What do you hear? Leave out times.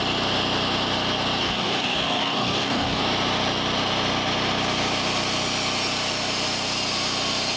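Corded power tool cutting steel welded-wire fencing panels: a continuous high grinding whir over a lower machine hum.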